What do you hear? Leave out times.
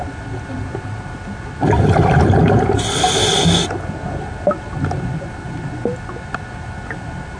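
Scuba diver breathing through a regulator underwater.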